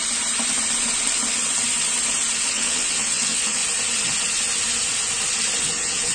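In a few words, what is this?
water tap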